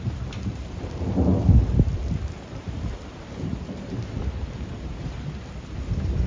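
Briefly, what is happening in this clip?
Heavy rain falling steadily in a thunderstorm.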